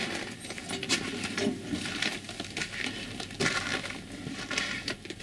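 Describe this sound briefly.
Irregular crunching and rustling of footsteps on packed snow and of hands handling tools during a wheel change.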